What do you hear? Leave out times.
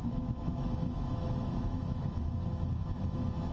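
Steady low-pitched noise inside the cockpit of a Cessna Citation Sovereign business jet rolling along the runway and turning off onto a taxiway: its engines' steady hum with faint steady tones over the rumble of the rollout.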